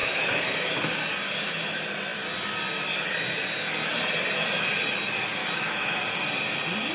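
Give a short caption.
Corded stick vacuum cleaner running.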